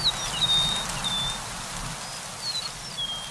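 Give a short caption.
A small bird chirping.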